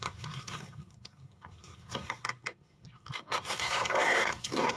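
Lemongrass leaves and stalks rustling and scraping as a hand works through the clump: scattered small clicks and snaps at first, then a denser stretch of rustling from about halfway in.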